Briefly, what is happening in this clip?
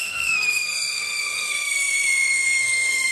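A cipolla salute firecracker, a flash-powder charge on the ground, whistling loudly.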